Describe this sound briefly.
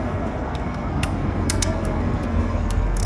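Hand ratchet wrench clicking and metal tools clinking against the engine's bolts as they are tightened, sharp clicks coming in irregular quick clusters.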